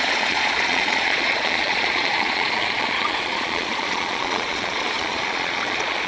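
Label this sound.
stream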